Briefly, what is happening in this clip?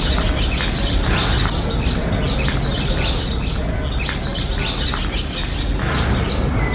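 Small birds chirping and twittering again and again over a steady low background rumble.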